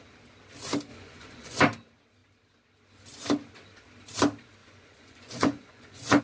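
Chinese cleaver slicing choy sum stems on a cutting board: eight separate knocks of the blade hitting the board, each with a short crisp cut through the stem just before it. There is a pause of about a second around two seconds in.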